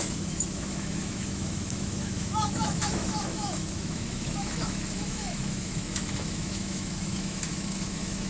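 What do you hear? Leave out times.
Hydraulic excavator's diesel engine running steadily.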